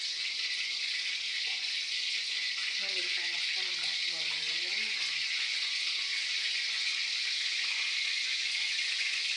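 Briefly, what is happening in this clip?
Cooking oil sizzling steadily in a pan on a gas stove.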